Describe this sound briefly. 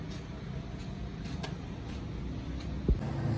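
Steady low hum of a workshop motor.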